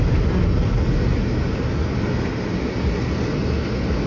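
Steady low rumble of a car's road and engine noise, heard from inside the cabin while the car drives slowly.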